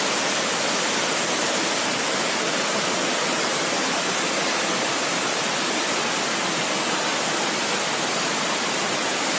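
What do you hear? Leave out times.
Water of a tiered waterfall cascading over rock: a steady rushing hiss.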